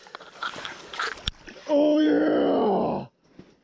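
A man's long strained grunt, steady and then falling in pitch, from the effort of lifting a heavy lake trout out of an ice-fishing hole. Before it come rustling and scuffling noises and a sharp click.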